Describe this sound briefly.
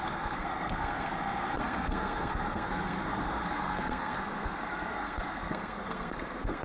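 Onboard sound of a rental go-kart running at speed: a steady drone with frequent short rattles and knocks.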